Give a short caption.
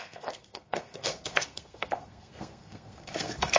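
Dogs working a wooden puzzle feeder.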